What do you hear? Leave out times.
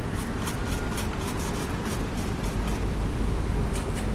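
Flat watercolour brush stroking wet paint across watercolour paper.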